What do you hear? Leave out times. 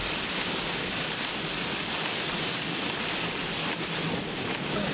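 Heavy rain and strong storm winds battering a moving car, a steady rush of noise heard from inside the vehicle.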